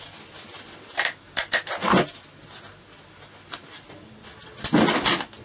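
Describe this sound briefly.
Cardboard pieces and hand tools handled on a wooden workbench: scattered rustles, taps and clicks, a few of them louder.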